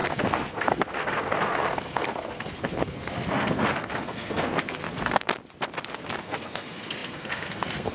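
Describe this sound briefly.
Strong wind, about 25 knots, buffeting the microphone aboard a sailboat under sail, over the rush of the choppy sea.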